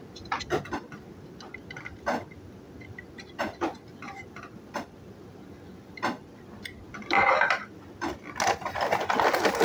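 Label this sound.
toy train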